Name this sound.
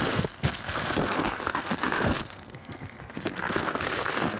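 mailer envelope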